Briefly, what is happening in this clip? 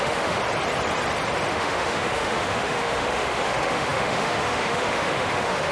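Rocky stream rushing over a small cascade between boulders: a steady, even rush of flowing water.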